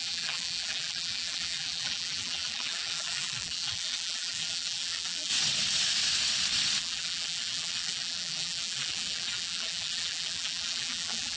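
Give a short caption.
Sirloin steak sizzling as it fries in a small metal camping pot, a steady hiss with light clicks of plastic tongs as the meat is moved.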